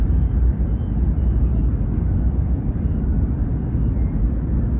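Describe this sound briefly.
Outdoor ambience: a steady low rumble.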